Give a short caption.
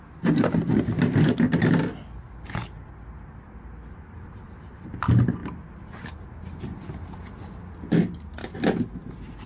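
Metal hand tools (pliers, screwdrivers and wrenches) being pulled out of a fabric tool bag and set down on a table: irregular clinks and knocks.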